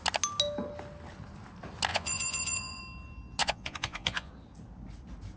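Clinks and taps of metal on metal, like cooking utensils against metal cookware. A few clicks come first, then a quick run of strikes about two seconds in rings briefly and is the loudest part, then more scattered taps.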